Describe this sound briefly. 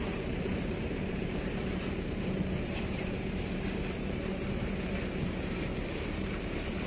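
Tractor-driven multicrop thresher running under load as groundnut plants are fed through it: a loud, steady mechanical rattle over the tractor engine's drone.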